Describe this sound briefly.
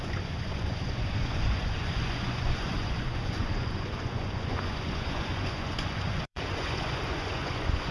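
Swollen river in spring runoff, a steady rushing of fast water over rapids and standing waves, with wind rumbling on the microphone.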